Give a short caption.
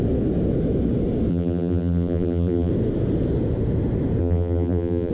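Steady low roar of a waterfall and the rushing whitewater below it.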